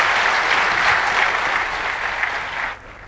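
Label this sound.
applause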